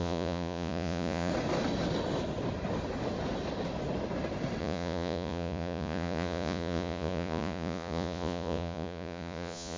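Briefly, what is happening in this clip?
Empty hopper cars of a freight train rolling past close by, their wheels clacking over the rail joints.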